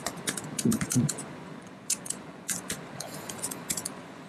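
Typing on a computer keyboard: quick, irregular key clicks, thick in the first second and a half and sparser after that.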